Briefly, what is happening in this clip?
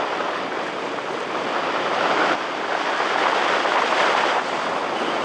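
Electric pusher motor of a Multiplex EasyStar RC plane whining steadily.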